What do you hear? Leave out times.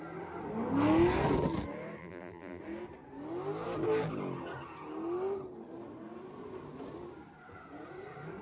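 Pontiac G8's engine revving up and down again and again while its tires squeal and skid through donuts.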